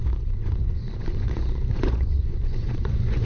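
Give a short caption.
Wind buffeting a bicycle-mounted camera's microphone while riding on a gravel road: a loud, steady low rumble with constant crackling and clicking from the tyres rolling over gravel and the bike shaking.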